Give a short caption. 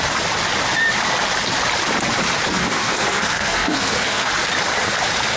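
Steady hiss of running water, like a small stream trickling.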